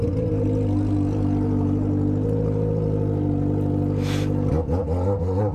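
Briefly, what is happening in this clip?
Honda Hornet inline-four motorcycle with a straight pipe and no muffler, running steadily under way.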